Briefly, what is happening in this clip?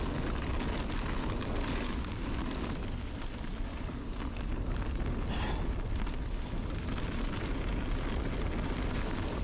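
Mountain bike descending a gravel forest trail at speed: a steady rush of wind buffeting the microphone, over the crunch of tyres on loose stones and the rattle and knocks of the bike over rough ground.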